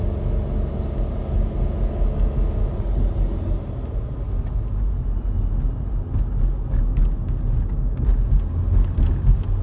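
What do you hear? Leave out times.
Car driving on a paved mountain road, heard from inside the cabin: a steady low rumble of road and engine noise.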